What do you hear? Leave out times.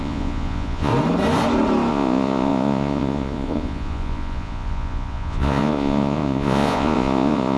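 2024 Lexus LC500's naturally aspirated 5.0-litre V8 revving and accelerating.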